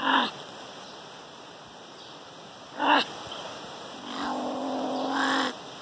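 Young pine marten calling: two short calls, then a long drawn-out pitched call about four seconds in, and another starting near the end.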